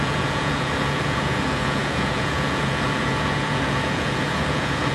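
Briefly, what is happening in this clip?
A compressor running steadily: a constant hum with a few fixed tones over an even whir, with no change in pitch or level.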